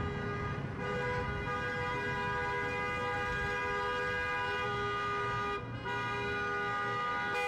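Several car horns blaring at once, held in one long overlapping chorus of steady tones, with a short break about five and a half seconds in.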